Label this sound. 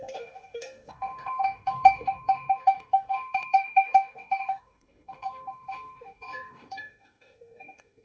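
cowbell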